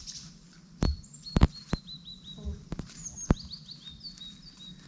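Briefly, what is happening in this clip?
Small birds chirping.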